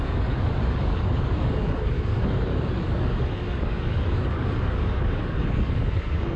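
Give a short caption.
Arctic Cat 440cc two-stroke twin snowmobile engine driving a motorcycle at road speed, its pitch climbing steadily as it accelerates, half-buried under heavy wind rush on the microphone.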